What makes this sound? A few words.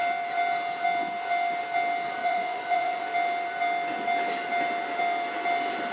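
train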